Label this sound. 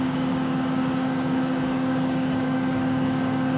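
machining center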